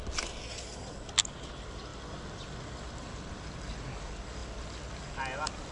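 Steady low rumble of wind on an action camera's microphone, with three sharp clicks in the first second and a half as a lure is cast with a baitcasting rod and reel. A brief faint voice comes near the end.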